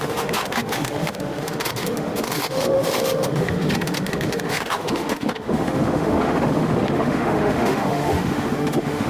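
Tools and gear clattering and knocking as they are handled and shifted, a dense run of small knocks and rattles.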